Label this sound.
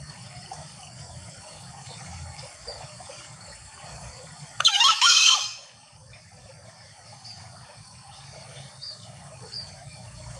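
junglefowl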